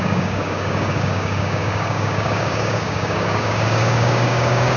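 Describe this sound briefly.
Diesel engine of a red International Harvester four-wheel-drive tractor working hard through deep mud, its revs rising and falling again and again.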